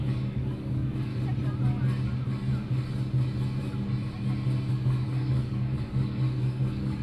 Qixing Park, Taipei - In the Park
Holiday in the park community festivals, Binaural recordings, Sony PCM D50 + Soundman OKM II